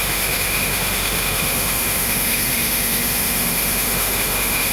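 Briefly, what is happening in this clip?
Jacobsen Super LF 1880 fairway mower running steadily with its cutting reels spun backwards for backlapping while lapping compound is brushed on. No friction or grinding is heard from the first reel: it is not making contact with its bedknife.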